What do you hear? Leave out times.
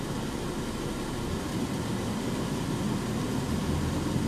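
Running sound of a Nissan Diesel KC-UA460HSN one-step city bus with a Fuji Heavy Industries 7E body, heard from on board: a steady diesel engine drone.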